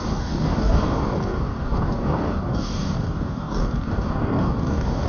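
A boat under way: the steady run of its motor and the water, with wind buffeting the microphone.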